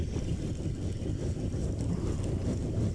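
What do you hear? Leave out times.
Wind buffeting the microphone: a steady low rumble with no clear tone.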